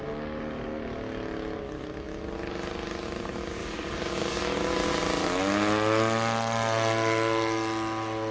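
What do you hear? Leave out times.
Radio-controlled model airplane's engine and propeller running overhead.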